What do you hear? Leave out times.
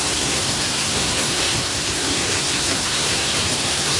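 Steady, even hiss of noise with no distinct events or changes.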